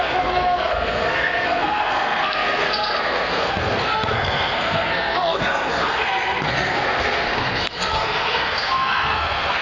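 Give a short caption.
Basketball game in a large gym: continuous crowd chatter and shouting from the bleachers.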